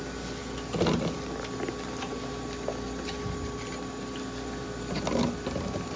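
Handfuls of fresh blueberries dropped into an empty plastic blender cup, landing in two short bursts, about half a second in and again near the end, over a faint steady hum.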